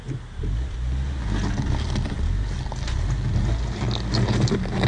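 Ford EcoSport 4WD's engine revving hard under load as the car pulls itself out of soft sand where it had got stuck, tyres churning through gravel. The engine sound swells about half a second in and stays heavy, with scattered ticks on top.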